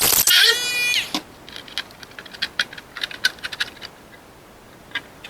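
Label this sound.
rotary tool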